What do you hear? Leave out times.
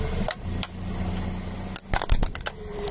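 A car's tyre rolling onto and crushing plastic toys, a toy car among them: crackling, snapping and crunching plastic over the car's steady idling engine.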